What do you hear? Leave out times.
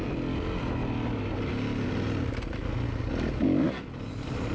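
Kawasaki KX450F's single-cylinder four-stroke engine running under the rider on a dirt trail, its revs rising and falling with the throttle.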